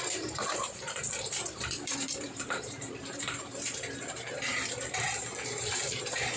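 Meatloaf frying in hot oil in a pan, crackling and spattering, with a few sharp clinks of a metal utensil against the pan.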